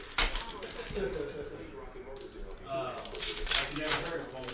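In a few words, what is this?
card pack wrapper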